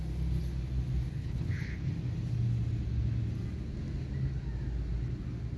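A steady low rumble that swells around the middle, with a faint short high sound about one and a half seconds in.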